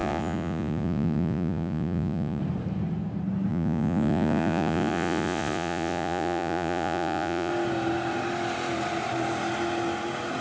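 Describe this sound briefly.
Mud-bogging truck's engine running under load as its paddle tires churn through deep mud.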